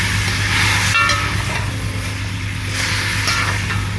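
Meat and vegetables sizzling as they braise in a metal pot, over a steady low hum. A sharp metal clink rings out about a second in, and a fainter one comes near the three-and-a-half-second mark.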